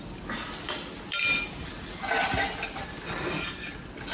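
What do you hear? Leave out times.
A spoon clinking and scraping against a bowl of porridge during feeding, in scattered short clinks.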